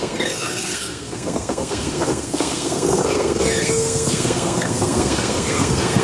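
1923 Porter 0-4-0 steam locomotive passing close by: steam chuffs, clanking running gear and wheels on the rails. A short burst of steam hiss comes about half a second in, and a thin steady squeal sets in about three and a half seconds in and carries on to the end.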